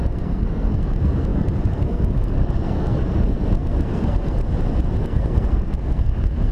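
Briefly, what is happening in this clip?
Steady rush of airflow buffeting the microphone of a paraglider pilot's camera in flight, a loud low-pitched wind noise.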